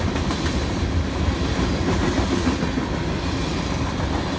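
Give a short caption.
Cars of a Union Pacific coal train rolling past close by: a steady rumble, with the wheels clicking over the rail joints.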